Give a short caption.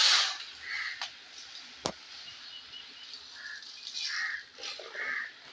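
White granular fertilizer being poured from a cloth sack into a metal basin, heard as a rush of grains and rustling of the sack.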